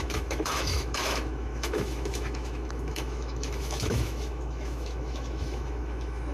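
Plastic knocks and clatters from a toy tea cart and its little plastic cups being handled: a few separate knocks in the first two seconds and a louder one about four seconds in, over a steady low hum.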